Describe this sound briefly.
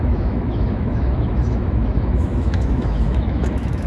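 Steady low rumbling outdoor noise with no distinct events: city street ambience with motion noise on the microphone.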